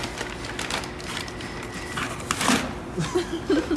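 Light rustling, crinkling and clicking of cardboard boxes and plastic packaging as a small dog noses among them, with a few brief soft voice sounds near the end.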